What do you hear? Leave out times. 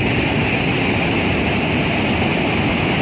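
Waterfall: river water pouring in white rapids over rock ledges, a steady, unbroken rush with a strong hiss.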